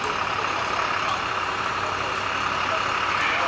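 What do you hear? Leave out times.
Outdoor city background noise: a steady hum of road traffic.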